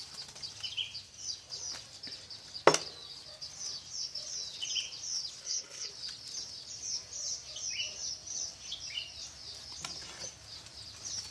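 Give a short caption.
Small birds chirping in quick repeated trains.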